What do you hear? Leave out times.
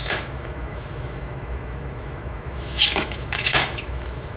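Tarot cards sliding off the front of a hand-held deck as they are flipped through one at a time.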